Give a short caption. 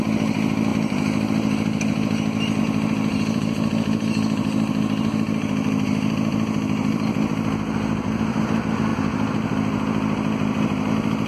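Diesel-electric locomotive engine of a Rumo GE C30-7 running steadily while shunting a cut of wagons.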